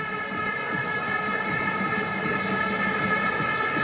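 Stadium crowd noise under a steady, unbroken drone of many horns blown together, holding several fixed pitches at once.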